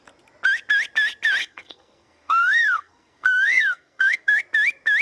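Finger whistle imitating the call of a koel: a run of four short rising notes, then two longer notes that swoop up and back down, then another quick run of four short notes.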